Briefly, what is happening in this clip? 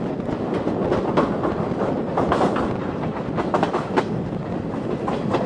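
Passenger coach of a steam-hauled Oigawa Railway train running along the line: a steady rumble of wheels on the track with irregular sharp clicks and clacks as the wheels cross rail joints.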